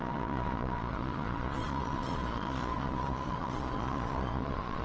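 A moving auto-rickshaw: steady motor and road rumble, with a thin, steady high whine over it.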